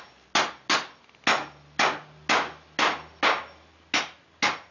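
A series of sharp knocks, about two a second, each with a short ringing tail.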